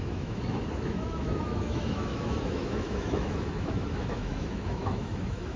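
Subway train in the station: a steady, loud low rumble, with faint thin wheel squeals in the middle.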